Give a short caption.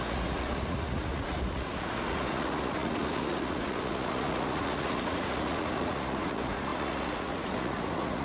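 Wind buffeting the microphone over the rush of waves and boat wake.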